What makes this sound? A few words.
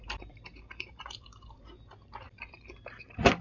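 chewing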